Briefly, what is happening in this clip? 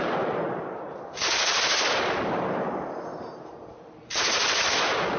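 M249 SAW, a belt-fed 5.56 mm light machine gun, fired on full auto in repeated short bursts with brief pauses between them. Each burst rings out with a fading echo inside an indoor range.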